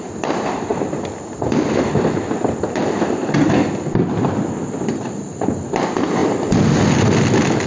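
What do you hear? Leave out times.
Aerial fireworks going off in a dense, continuous run of bangs and crackling, with sharper single reports scattered through it.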